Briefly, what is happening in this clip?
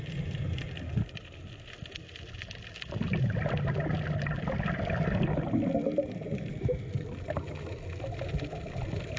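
Scuba regulator exhaust bubbles gurgling past an underwater camera housing as divers breathe out.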